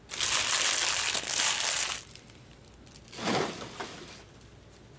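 Foil trading-card pack wrapper crinkling as it is handled and torn open, a dense crackle lasting about two seconds, followed by a shorter, lower rustle about three and a half seconds in.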